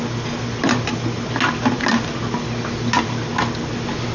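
Light plastic clicks and taps, about five scattered over a few seconds, as the aquarium's clear plastic lid is handled and set onto the tank, over a steady low hum.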